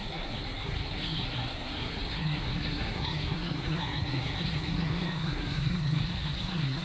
蔬菜公園, Nangan Township - Morning in the park
Morning in the park, Birds singing, Traffic Sound, Vegetables are grown throughout the park
福建省 (Fujian), Mainland - Taiwan Border, 15 October